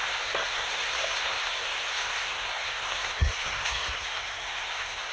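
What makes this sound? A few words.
frying food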